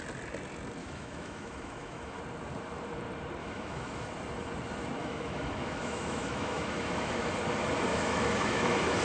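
Tokyu electric commuter train approaching on the rails, its running noise growing steadily louder until it passes close by near the end.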